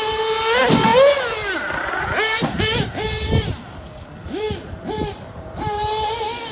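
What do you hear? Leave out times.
Nitro RC truggy engine running at high revs, its pitch dipping and climbing back several times as the throttle is let off and reapplied.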